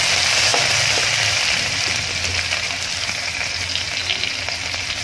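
Chopped onions sizzling in hot ghee in a kadai, stirred with a wooden spoon: a steady frying hiss with a few light clicks of the spoon, growing a little quieter over the seconds.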